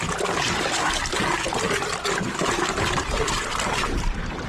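Water sloshing and trickling against the hull of a small boat, with many small irregular ticks.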